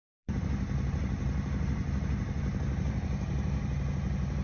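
Harley-Davidson Road Glide's Milwaukee-Eight V-twin idling steadily, beginning suddenly about half a second in. Its valve train is freshly fitted with new pushrods, tappets, tappet cuffs and roller rocker arms.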